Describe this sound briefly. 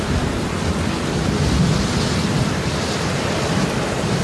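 Thunderstorm sound: a long crackling rumble of thunder over steady rain.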